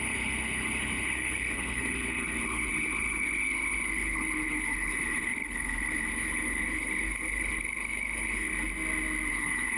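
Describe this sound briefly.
Motorcycle engine running at road speed, its pitch rising and falling as the bike speeds up and slows through a series of curves.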